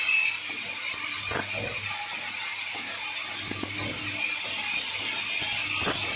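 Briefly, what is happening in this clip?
Automated machine drilling brass fittings with horizontal spindle heads.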